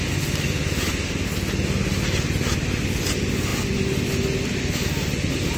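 Petrol grass trimmer running steadily with a continuous engine drone.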